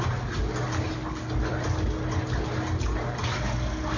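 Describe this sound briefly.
Electric boat lift motor running with a steady hum, driving the belt, pulley and large gear of the lift.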